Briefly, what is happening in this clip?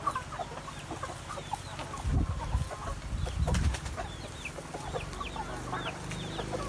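Hens and a rooster clucking as they peck at freshly pulled greens.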